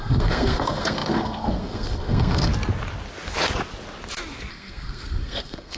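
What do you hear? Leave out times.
Handling noises of fish and tackle on a boat deck: scattered knocks and rustles.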